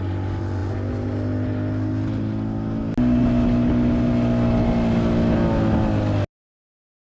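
A small open fishing boat's motor running steadily under way, with hull and water noise. It jumps louder about two and a half seconds in, its pitch sags slightly, and it cuts off abruptly near the end.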